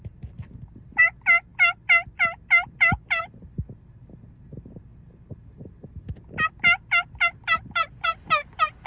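Turkey yelping: two long runs of loud, evenly spaced yelps at about four a second, the second run longer.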